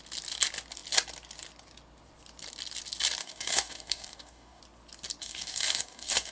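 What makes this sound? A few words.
card pack wrapper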